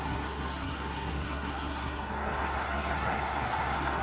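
Fire ladder truck's diesel engine running with a steady low rumble, and a steady whine that grows louder about halfway through.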